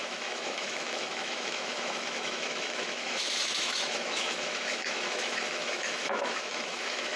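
Shabu-shabu broth simmering in a pot with a steady bubbling hiss. The hiss swells briefly about three seconds in, and there is one sharp knock about six seconds in.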